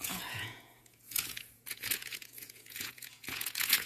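Clear plastic bag crinkling and rustling in irregular strokes as hands pull and handle it while trying to get it open. The rustling grows busier and louder near the end.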